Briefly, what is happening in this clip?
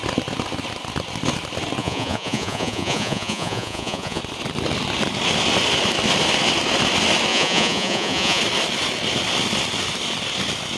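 Standard Fireworks 'Fountain of Knowledge' low-noise ground fountain spraying sparks with a steady hiss and crackle.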